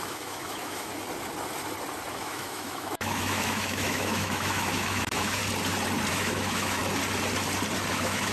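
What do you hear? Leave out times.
Water cascading out of the basins of a biodynamic flow form and splashing into the tub below: a steady rushing splash with a low hum underneath.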